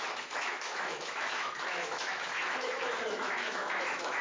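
A small group applauding, with voices talking and calling out over the clapping.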